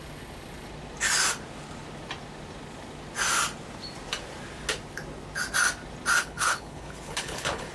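Two short hisses of aerosol contact cleaner sprayed into a dirty volume control, about one and a half and three and a half seconds in, followed by a run of short clicks and brief puffs. The cleaning is done to cure a very quiet right-hand channel.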